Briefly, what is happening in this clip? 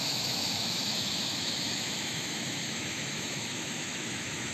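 Steady rush of floodwater pouring over a road, mixed with falling rain.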